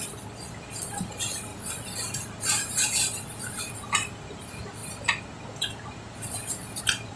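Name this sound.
eating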